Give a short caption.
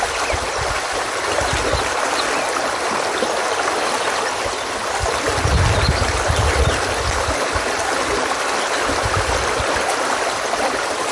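Small river water rushing and gurgling steadily through a partly removed beaver dam.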